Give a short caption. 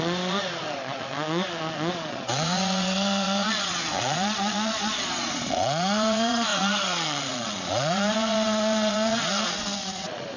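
Two-stroke chainsaw cutting through burnt pine trunks, its engine revving up and down again and again as it bites into the wood.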